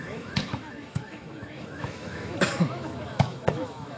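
A volleyball being struck by players' hands and forearms during a rally: a string of sharp slaps, about six in four seconds, the loudest about two and a half seconds in.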